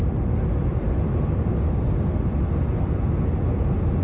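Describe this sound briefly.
Steady, even drone of an Airbus A320's jet engines and rushing airflow heard inside the passenger cabin in flight, deep and heavy with a faint steady hum over it.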